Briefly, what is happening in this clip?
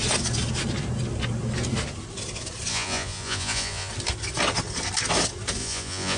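Scattered light clicks and taps of small plastic and cardboard parts being handled, as the radio kit's plastic dial stand and cardboard coil tube are picked up and turned over.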